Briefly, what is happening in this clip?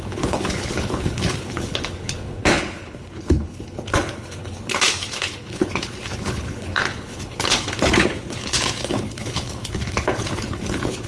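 Blocks of Z Athletic magnesium gym chalk crushed and crumbled by hand, giving many sharp, irregular crunches and crackles as the pieces break apart.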